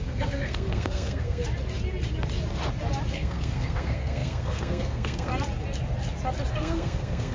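Fish-market ambience: a steady low rumble under background chatter of voices, with a few sharp clicks of a knife against the wooden chopping block as a tuna is filleted.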